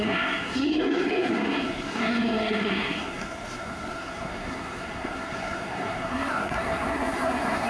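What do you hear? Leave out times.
An E233 series electric commuter train runs through the station at speed without stopping. Its running noise.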